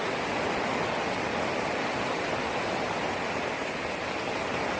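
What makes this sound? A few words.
rain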